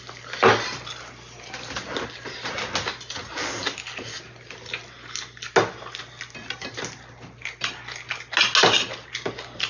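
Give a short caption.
Tableware clinking during a meal: a few sharp clinks of spoons against ceramic bowls and plates.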